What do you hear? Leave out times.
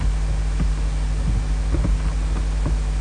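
Steady low electrical hum, with irregular short soft clicks scattered through.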